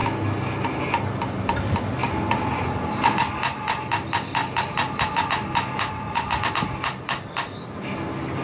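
A valve being hand-lapped into its seat in a cylinder head: the stem is spun back and forth, giving rhythmic ticks on the seat, about four a second, from about two and a half seconds in until nearly seven and a half seconds in.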